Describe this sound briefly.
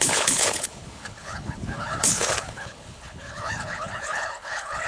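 A large flock of Canada geese honking, many calls overlapping into a continuous chorus.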